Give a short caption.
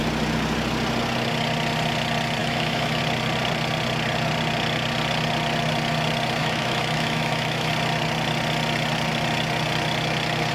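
Heavy fire-truck diesel engine idling steadily.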